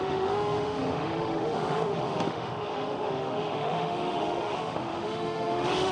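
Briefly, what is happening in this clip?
Several 305 Racesaver sprint cars' small-block V8 engines racing on a dirt oval, pitch rising and falling again and again as they run the straights and back off into the turns.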